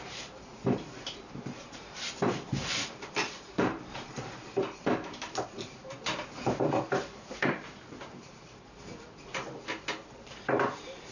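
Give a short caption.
Wooden rolling pin knocking and rolling on a wooden table as thin pizza dough is rolled out.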